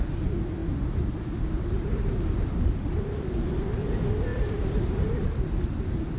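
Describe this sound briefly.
Strong wind buffeting the microphone with a low rumble, and a boat engine running underneath, its pitch wavering up and down.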